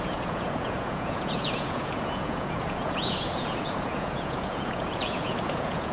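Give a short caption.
A babbling brook: water running steadily, with frequent short, high chirps from small birds over it.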